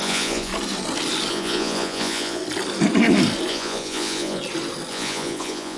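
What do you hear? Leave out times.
Hand milking of a Nili Ravi buffalo: rapid squirts of milk from the teats into a steel bucket already holding milk, a steady liquid hissing patter.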